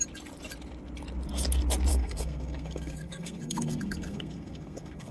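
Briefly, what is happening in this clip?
Chewing of spicy instant noodles, with a metal fork scraping and clinking against a ceramic bowl in many short clicks.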